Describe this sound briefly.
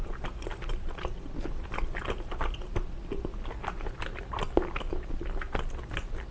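Close-miked chewing of a last mouthful of food, heard as a continuous run of small mouth clicks and soft crunches.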